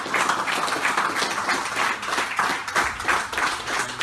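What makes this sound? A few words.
applause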